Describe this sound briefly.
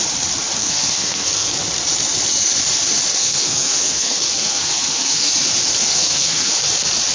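Sauce-glazed chicken drumsticks sizzling on a gas grill.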